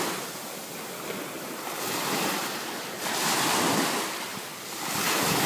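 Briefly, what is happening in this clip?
Small ocean waves washing ashore.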